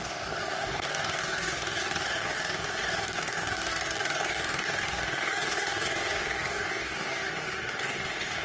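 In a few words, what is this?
engine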